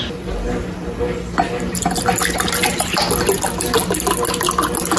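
Liquid sounds: many irregular small splashes, drips and pops of water over a steady low hum.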